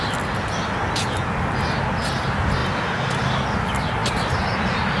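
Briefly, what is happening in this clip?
Outdoor ambience: a steady background hiss with small birds chirping over and over, plus a few faint clicks.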